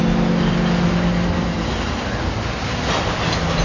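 Freight train of railway tank cars rolling past, a steady low rumble of wheels on rail.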